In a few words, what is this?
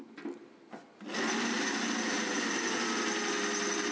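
electric drill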